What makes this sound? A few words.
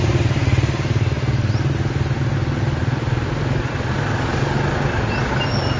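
vehicle engine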